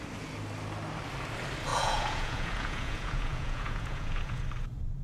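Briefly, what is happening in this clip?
A low, steady rumble that slowly grows louder.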